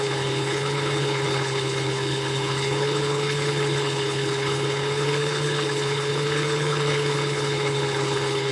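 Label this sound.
cordless drill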